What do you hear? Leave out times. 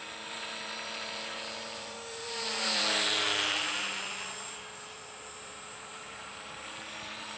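Align T-Rex 450 Sport electric RC helicopter in flight: a steady rotor buzz with a high motor whine, its pitch wavering as it manoeuvres.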